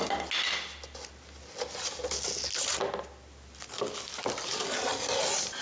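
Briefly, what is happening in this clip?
Tape being peeled off the edges of a cured epoxy-and-wood panel: irregular ripping and scraping noises, with a few knocks of the panel on the workbench.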